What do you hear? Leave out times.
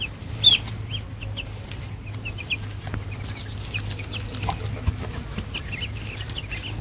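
Young chickens and ducklings peeping: many short, high cheeps, fairly faint, with a few light taps among them.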